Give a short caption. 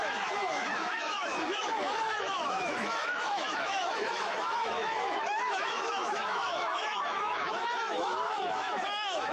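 A crowd of men shouting and talking over one another without pause, with no one voice standing out.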